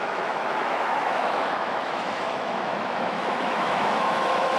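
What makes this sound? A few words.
traffic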